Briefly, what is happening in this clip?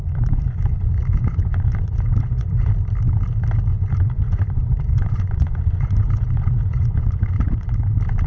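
Bicycle-mounted camera rattling over granite cobblestones on a climb: a steady deep rumble laced with dense, fast clicks from the bumpy road surface.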